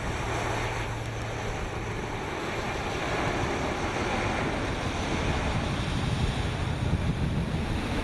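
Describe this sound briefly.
AG600 amphibious aircraft's four turboprop engines running at takeoff power as it rolls down the runway and climbs away.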